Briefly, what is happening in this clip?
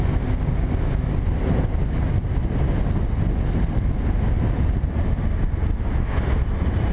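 Cruiser motorcycle engine running steadily at road speed, mixed with wind rushing over the microphone.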